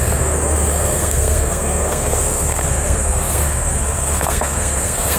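Steady chorus of insects in a rice paddy, one continuous high trill, over a low rumble. A few soft footsteps brushing through grass on the path come about three-quarters of the way through.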